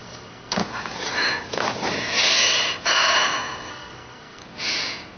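A woman's sniffs and heavy, unsteady breaths, several in a row, the loudest about three seconds in, as she holds back tears.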